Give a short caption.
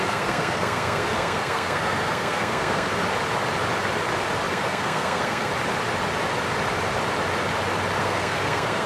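A waterfall: the steady, even rush of falling water, with no change in level.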